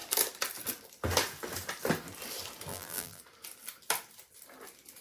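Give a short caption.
Plastic packaging of false-eyelash sets crinkling and rustling in short, irregular crackles as they are handled and sorted.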